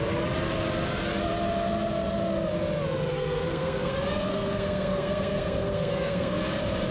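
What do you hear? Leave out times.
Brushless motors and propellers of an iFlight Nazgul Evoque 5-inch FPV quadcopter whining, heard from a camera mounted on the drone itself. The whine stays loud while its pitch sinks and rises as the throttle changes.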